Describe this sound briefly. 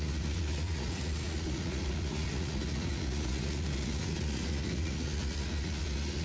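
Freight train tank cars and covered hopper cars rolling past close by, a loud, steady rumble and rattle of steel wheels on rail.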